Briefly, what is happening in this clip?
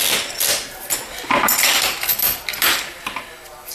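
Masking tape peeling off the roll in short rasping pulls as it is wound onto a rod blank to build a reel-seat arbor.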